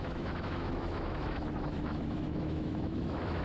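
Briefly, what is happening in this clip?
Jet ski engine running at speed, its note rising and falling a little with the throttle, under heavy wind noise on the microphone.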